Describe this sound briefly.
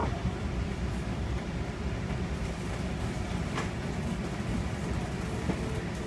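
Steady low hum and rumble inside an electric commuter train car standing still, with a few faint clicks.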